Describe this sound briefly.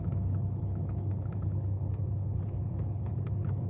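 A 2011 NABI 40-SFW transit bus running under way: its Cummins ISL9 diesel and ZF Ecolife six-speed automatic transmission are heard pulling, the engine note climbing several times as the bus accelerates. Frequent small rattles and clicks come from the bus body.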